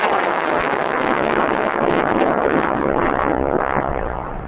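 High-power rocket's Aerotech M1297 solid motor burning after liftoff, a loud rough roar heard from the launch line. It fades over the last second or so as the rocket climbs away.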